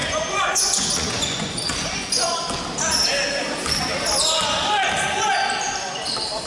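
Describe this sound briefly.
A basketball game in a large echoing hall: the ball bouncing on the hardwood court throughout, with indistinct shouting from players and spectators.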